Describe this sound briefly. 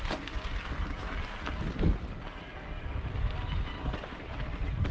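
Mountain bike riding fast down a dirt forest trail: knobby tyres rolling over stones and roots, with rattles and a few sharp knocks from the bike, and wind on the microphone.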